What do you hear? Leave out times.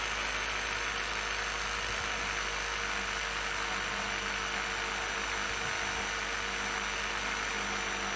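Jigsaw starting up and cutting steadily into the edge of a wooden door, following the marked line for a lock hole.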